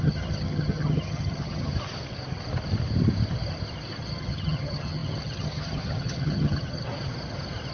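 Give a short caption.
Steady chorus of night insects, high-pitched chirping with a regular pulse, with a few faint low rustles and thumps.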